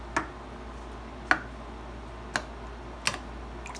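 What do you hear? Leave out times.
A spoon clicking against the side of a bowl while stirring yogurt raita with mashed potato: about seven sharp, irregular clicks.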